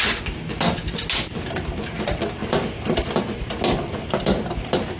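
Metal windshield mounting hardware clinking and clicking in irregular taps as bolts, nuts and chrome brackets are handled and fitted to the windshield, with a brief rustle at the start.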